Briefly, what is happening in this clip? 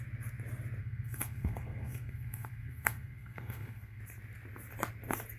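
Two-week-old boxer puppies nursing.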